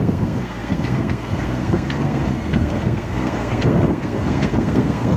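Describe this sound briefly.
4x4 vehicle's engine running steadily, with frequent short knocks and rattles over it and wind buffeting the microphone.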